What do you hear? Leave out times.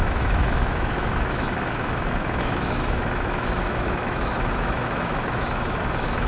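Wind buffeting the microphone: a low rumble that rises and falls unevenly, over a steady high-pitched drone.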